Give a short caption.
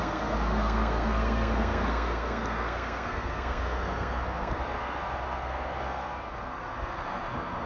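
Diesel tanker truck (MAN) passing on the road.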